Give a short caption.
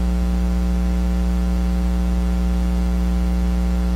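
Steady electrical mains hum with a faint hiss behind it.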